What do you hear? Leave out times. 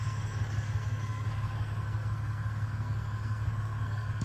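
Steady low engine hum, like a vehicle idling, running evenly without rising or falling.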